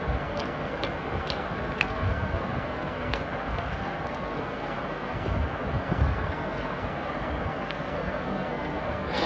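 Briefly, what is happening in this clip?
Eating by hand: fingers mixing rice into egg curry on a steel plate and chewing, with scattered soft thumps and a few short clicks over a steady rushing background noise.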